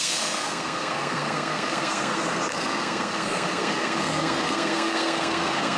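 Rail maintenance trolley (dresina) approaching slowly along the track, its engine a faint steady hum that grows a little louder under background noise. A brief sharp hiss at the very start.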